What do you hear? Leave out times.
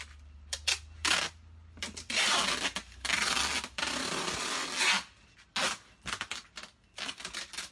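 Packing tape being pulled off the roll of a handheld tape dispenser and pressed onto a cardboard box.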